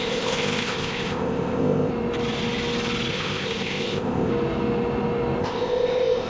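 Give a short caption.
Hand tool stroked along the wood of a wooden canoe paddle being shaped by hand.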